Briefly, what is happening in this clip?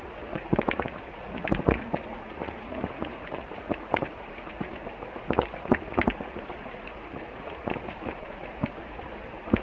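Rain falling on bamboo foliage: a steady hiss of rain with irregular sharp taps of drops landing close by.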